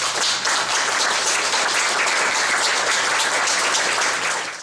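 Audience applauding steadily at the end of a lecture, cutting off suddenly near the end.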